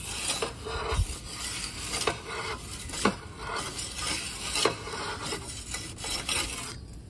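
Perforated metal turning peel scraping and rasping across the pizza stone of an Ooni Koda 12 gas oven as the pizza is slid onto it and turned, with several sharp metal taps along the way. The scraping stops about six and a half seconds in.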